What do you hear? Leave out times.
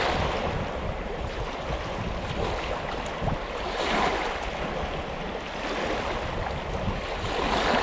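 Rushing wind and water noise, with wind buffeting the microphone.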